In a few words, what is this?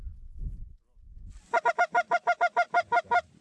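goose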